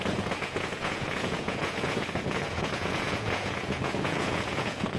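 Firecrackers bursting in a rapid, continuous crackle of sharp pops.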